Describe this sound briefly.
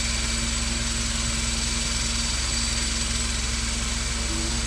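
Medical helicopter running on the ground at idle, its turbine whine and turning rotor making a steady, unchanging drone.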